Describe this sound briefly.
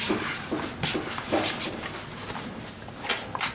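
Handling noise from a laptop being turned over in the hands: a few sharp clicks and taps of fingers and the case.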